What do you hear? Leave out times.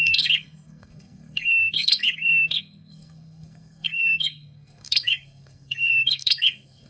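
Ashy tailorbird calling excitedly.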